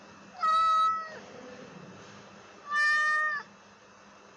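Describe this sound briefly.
Domestic cat meowing.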